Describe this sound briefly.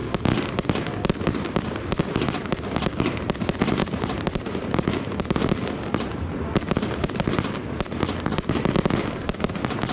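Fireworks display.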